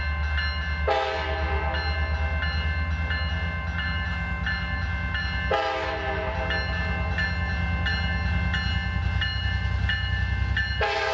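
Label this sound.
train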